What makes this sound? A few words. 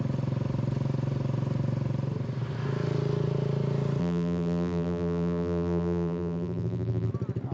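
motorcycle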